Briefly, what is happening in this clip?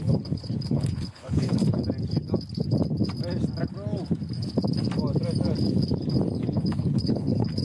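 Crickets or similar night insects trilling as one steady high-pitched tone, under loud low rumbling noise and indistinct voices.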